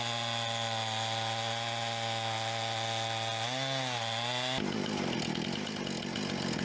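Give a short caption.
Husqvarna gas chainsaw on an Alaskan-style chainsaw mill, ripping a Paulownia log lengthwise into a board.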